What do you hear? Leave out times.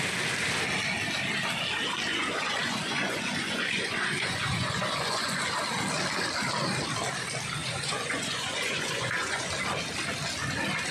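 Hailstorm: hail and heavy rain pouring down, a dense steady hiss with scattered sharp ticks of stones striking.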